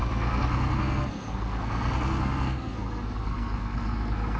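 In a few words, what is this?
snowcat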